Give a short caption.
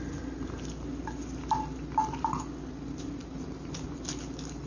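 A metal spoon clinking against a stainless steel cat food bowl.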